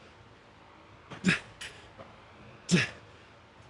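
A man grunting with effort during a set of dumbbell curls: short, strained voiced exhales, each falling in pitch, about one every second and a half, one per rep.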